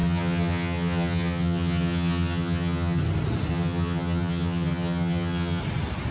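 Steady low rumble under an even hiss of outdoor background noise, with one faint click less than half a second in.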